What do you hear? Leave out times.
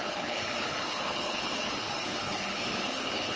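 Steady running noise of an industrial pail-filling line.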